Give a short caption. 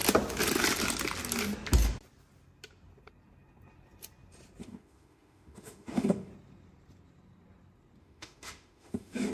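Kitchen handling sounds.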